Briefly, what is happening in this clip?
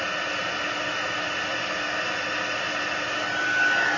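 Embossing heat gun blowing steadily with a thin high whine from its fan, heating white embossing powder on a stamped greeting.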